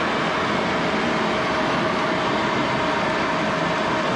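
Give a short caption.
1941 Axelson 14x30 engine lathe running, its geared headstock turning a long steel bar: a steady mechanical whir with a constant whine.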